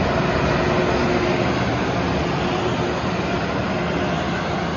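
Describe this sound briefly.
JR Freight EH500 electric locomotive hauling a container train past at close range: a steady running noise of the locomotive and wheels on the rails.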